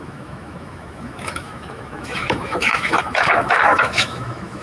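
A picture book's paper page being turned by hand: a crackling rustle of paper starting about two seconds in and lasting about two seconds.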